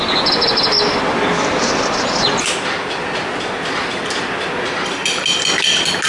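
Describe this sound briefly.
Eggs cracked into a white ceramic bowl and beaten by hand.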